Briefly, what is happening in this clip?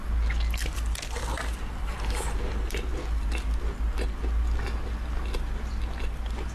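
Close-miked biting and chewing of soft baked cakes, with many small mouth clicks.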